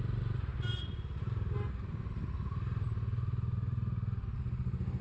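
Motorcycle engine running steadily at low speed, heard from the rider's seat, with no revving.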